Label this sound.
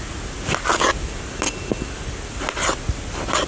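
knife chopping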